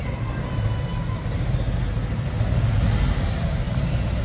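Harley-Davidson Ultra Classic's V-twin engine running at low speed as the heavy touring bike creeps forward, a steady low rumble that swells slightly about three seconds in.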